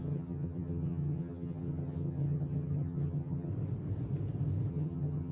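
A steady low hum with no other events in it.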